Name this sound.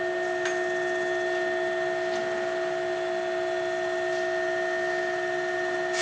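drill press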